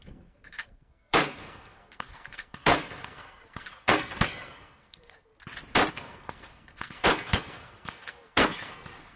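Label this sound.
gunshots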